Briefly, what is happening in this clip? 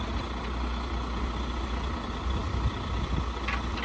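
Diesel engines of snowplow dump trucks running on a snowy street, a steady low hum.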